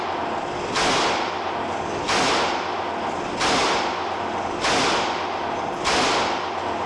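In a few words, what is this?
rifle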